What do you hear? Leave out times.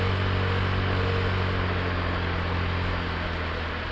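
Honda Click i scooter's single-cylinder engine running at steady throttle on the move, with road and wind noise.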